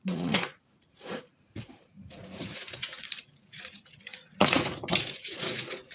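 Costume jewellery (beaded necklaces, metal chains and bangles) clinking and rattling as hands sort through a pile of it, in a few short bouts with the loudest jangling about four seconds in.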